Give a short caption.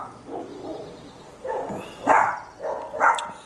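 A dog barking repeatedly, about ten short, irregular barks.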